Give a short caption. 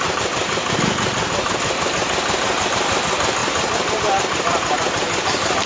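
Steady low mechanical rumble with a fast, even pulse, like an engine running, with faint voices over it.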